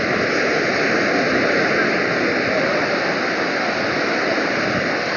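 Steady rush of sea surf washing over a shallow sandy shore, with one short rising chirp just after the start.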